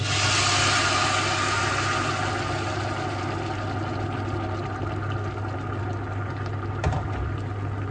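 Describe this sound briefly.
A steady motor hum in a kitchen where beans are being cooked.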